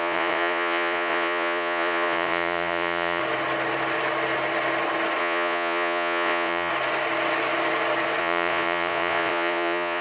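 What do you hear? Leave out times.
Milling machine spindle running with an end mill cutting a part, a steady machine sound with a strong held tone over the hiss of cutting.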